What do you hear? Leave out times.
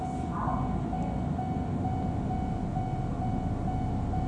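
Kobe Electric Railway (Shintetsu) Ao Line train, a steady rumble with a thin high tone running through it and a few short clicks.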